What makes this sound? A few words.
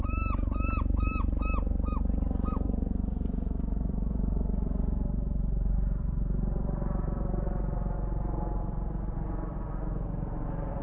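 gull, helicopter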